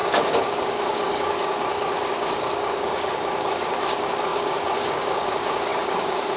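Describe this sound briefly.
Diesel engine of a Beaver motorhome idling steadily, now running smoothly after a rough cold start.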